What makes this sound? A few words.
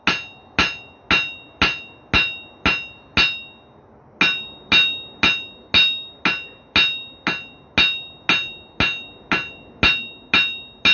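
hammer on anvil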